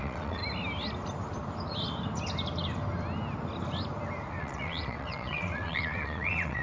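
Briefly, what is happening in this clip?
Many small birds chirping and singing together, short high calls tumbling over one another, over a steady low hum.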